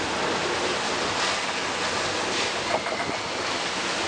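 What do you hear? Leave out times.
Wind buffeting the microphone over the steady rush of sea water around a sailing yacht under way.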